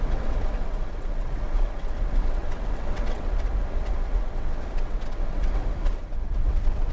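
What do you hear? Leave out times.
Steady low rumble of a motorhome's engine and tyres on the road, heard from inside the cab while driving.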